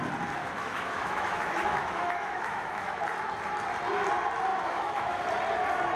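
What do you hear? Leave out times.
Basketball game in a large arena: a ball bouncing on the hardwood court amid a steady din of crowd voices and shouts.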